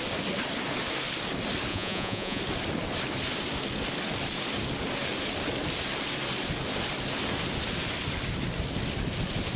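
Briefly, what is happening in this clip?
Wind buffeting the microphone over the steady rush and splash of sea water along the hull of a moving boat.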